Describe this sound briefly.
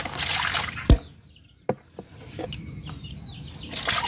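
Water poured from a plastic bowl into a plastic tub of juvenile swamp eels, splashing and sloshing in two spells. A single sharp knock.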